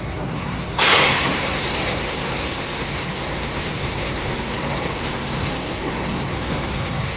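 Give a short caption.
A steady low machine hum runs throughout.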